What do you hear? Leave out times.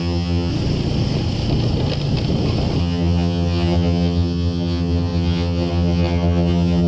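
Wind rushing over the microphone of a small vehicle on the move, with the low, steady running of its engine underneath.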